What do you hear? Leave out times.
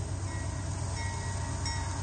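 Diesel freight train approaching and passing at speed, the locomotives' engine rumble growing steadily louder as they near.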